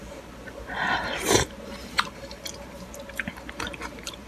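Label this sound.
chewing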